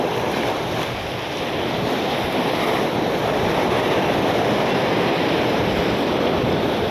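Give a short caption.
Sea surf washing up on a sandy beach.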